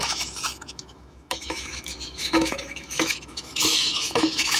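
A sheet of paper rustling and scraping as it is rolled up and pushed into an empty metal coffee can, with a few sharp clicks and taps against the can.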